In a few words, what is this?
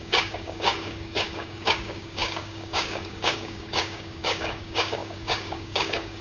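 chewing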